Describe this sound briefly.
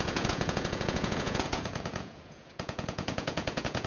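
M2HB Browning .50-calibre heavy machine gun firing long bursts of rapid automatic fire, broken by several short pauses.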